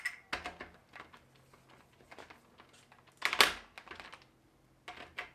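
Cordless impact wrench with a 14 mm socket on an engine-block bolt, its run dying away at the start, then scattered light metallic clicks from the socket and bolt, and one short burst of the wrench about three seconds in.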